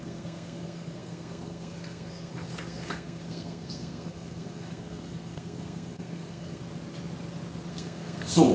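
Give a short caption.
A microwave oven heating a cup of coffee.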